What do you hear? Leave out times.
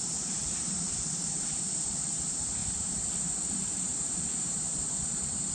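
Steady high-pitched chorus of summer insects, faint.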